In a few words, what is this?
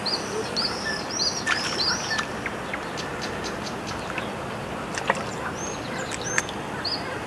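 bird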